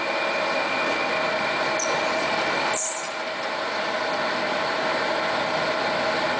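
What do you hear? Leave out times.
Electric motor of a mop-binding machine running steadily with a constant whine, with occasional knocks and clatter of wooden handles and tools.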